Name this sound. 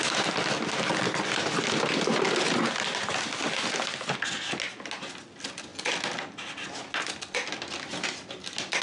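wrapping paper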